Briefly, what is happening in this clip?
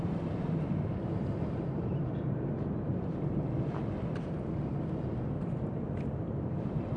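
Wind buffeting the microphone and small waves lapping on a gravel shore, over a constant low rumble.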